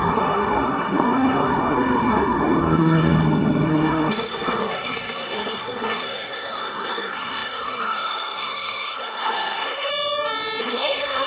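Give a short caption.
Emergency vehicle on a call: its heavy engine pulls away under acceleration.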